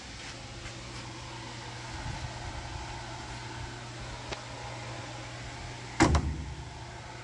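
Replica car door swung on its newly fitted 150-pound gas shocks and shut, with one loud thump about six seconds in. A steady low hum runs underneath, and there is a faint click a little before the thump.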